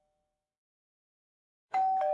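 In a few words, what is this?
doorbell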